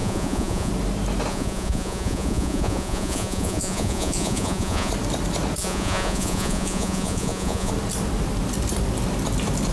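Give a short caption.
Scissors snipping through hair in short, irregular clicks, over a steady low hum.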